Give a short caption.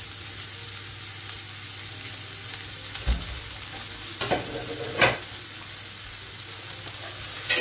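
Shredded cabbage, carrot and capsicum sizzling in a little oil in a nonstick frying pan, sautéing with onions and green chillies.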